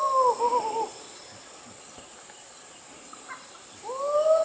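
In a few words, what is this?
animal call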